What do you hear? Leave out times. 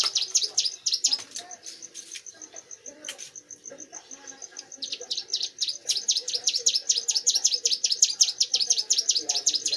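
Young caged prenjak gunung (mountain prinia) singing.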